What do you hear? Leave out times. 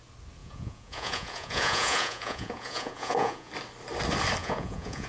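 Plastic poly mailer crinkling as it is handled and cut open with scissors. There are scattered sharp clicks and snips.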